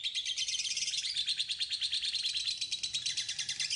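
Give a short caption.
Lovebird ngekek: a long, unbroken stream of very fast, high-pitched chattering notes.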